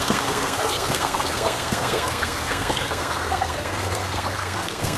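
Running water trickling steadily, with a faint low hum beneath it.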